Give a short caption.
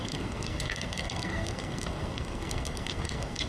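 Wood fire of split logs crackling, with irregular sharp snaps.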